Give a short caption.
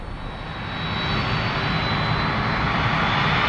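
Boeing 767-300ER's General Electric CF6-80C2 turbofans spooling up to takeoff thrust.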